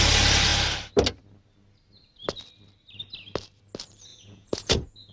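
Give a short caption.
A police jeep drives in and stops.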